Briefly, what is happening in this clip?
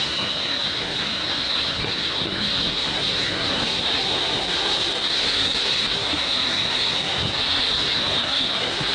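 Rough sea surf breaking and washing over a rocky shore in a steady, unbroken rush, with wind buffeting the microphone.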